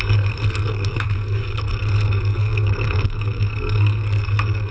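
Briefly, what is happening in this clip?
Mountain bikes riding a dirt trail, heard from a camera mounted on a fat bike: the wide tyre rolling gives a steady low drone, with frequent small clicks and rattles from gravel and the bike.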